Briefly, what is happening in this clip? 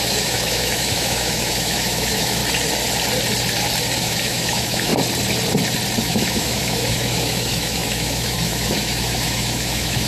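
Chicken wings frying in a pan of hot grease: a steady sizzle.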